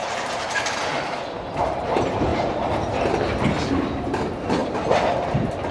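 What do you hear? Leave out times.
Freight train of tank cars rolling past, its steel wheels clacking over the rail joints in an uneven run of knocks over a steady rolling noise.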